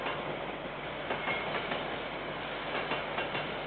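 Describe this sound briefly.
Freight train of container wagons rolling past at a distance, its wheels clicking over rail joints in a string of light, irregular clicks over a steady hiss.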